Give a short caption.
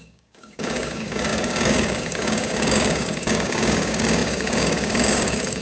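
Domestic sewing machine running at speed, stitching a seam through cotton frock fabric.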